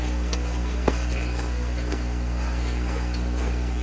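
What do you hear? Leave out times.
Close-miked eating: bites into a burger topped with crisp chips, with crunching and wet chewing, and scattered sharp crunches. A steady low electrical hum sits under it throughout.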